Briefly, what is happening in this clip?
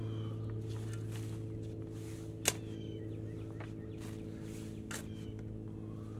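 Shovel working soil, with a few sharp knocks.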